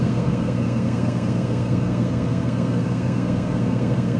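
Steady low mechanical hum with a constant drone and a faint hiss over it, unchanging throughout.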